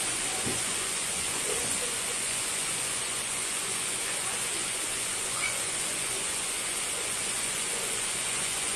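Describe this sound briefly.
Steady hiss throughout, with a few faint soft knocks as raw meat chunks are set into an aluminium pot.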